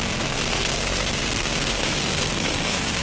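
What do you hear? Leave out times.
Ultima GTR's V8 engine at full load, recorded on board: the pitch climbs through the revs and drops at each gear change, over and over.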